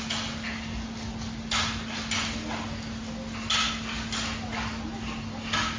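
Workout noise: knocks and thumps from feet landing during jumping jacks and a barbell being cleaned and pressed. A sharp knock comes about every two seconds, with a softer one about half a second after it, over a steady low hum.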